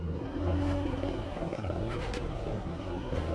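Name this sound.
motorcycle engine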